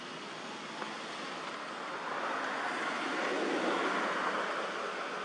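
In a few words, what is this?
background noise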